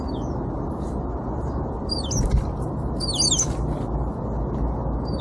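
Small songbirds giving short, squiggly twittering calls in several bursts over a steady low background rumble. There is a single sharp thump about halfway through.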